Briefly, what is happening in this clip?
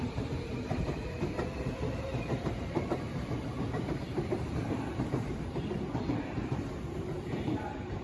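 Tokyo Metro 8000 series electric commuter train pulling into a station and slowing, its wheels clattering over the rails with a steady rumble.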